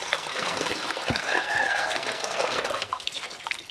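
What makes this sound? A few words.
chicken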